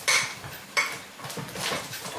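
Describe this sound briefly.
Soft-faced mallet striking the cast aluminium crankcase of a Yamaha Zuma 125 scooter engine, working the case halves apart.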